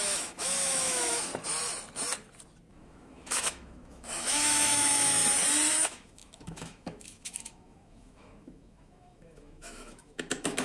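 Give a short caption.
Makita cordless drill drilling small holes in wood in short bursts, its motor pitch rising and falling as the trigger is eased.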